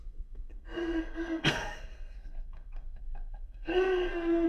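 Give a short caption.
A man crying: a sharp gasping breath.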